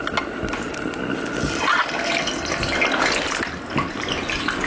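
Potatoes frying in a pan of hot oil: a steady crackling sizzle and bubbling.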